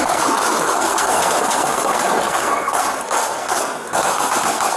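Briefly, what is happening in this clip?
Police gunfire.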